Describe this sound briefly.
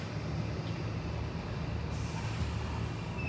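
Inside a Scania K270UB city bus under way: a steady low engine and road rumble.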